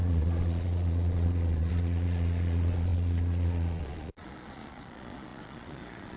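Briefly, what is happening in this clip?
A car engine droning steadily while driving, heard from inside the car. After a cut, road traffic on a wet road, with a vehicle engine growing louder as it draws near.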